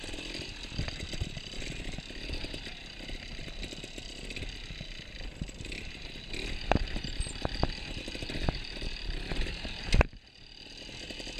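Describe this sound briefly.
Trials motorcycle engine running at low, varying revs while the bike is ridden slowly over rough ground, with scattered knocks as it strikes rocks and roots.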